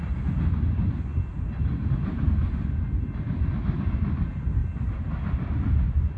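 Freight train's autorack cars rolling past on the rails: a steady low rumble of wheels on track.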